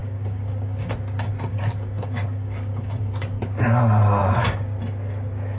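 Small metallic clicks and taps as the boat's wire steering cable and quadrant are handled, over a steady low hum. A short strained vocal grunt comes about three and a half seconds in.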